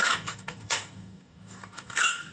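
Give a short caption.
Hard Kydex plastic holster being handled, with clacks and rattles.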